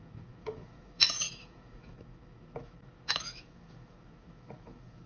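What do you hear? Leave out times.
A metal spoon clinking as it knocks avocado chunks into a plastic blender cup.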